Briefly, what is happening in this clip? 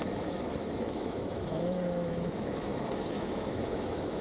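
Steady hiss of a Primus gas canister stove burner, with moon snail pieces sizzling in butter in the pan on top.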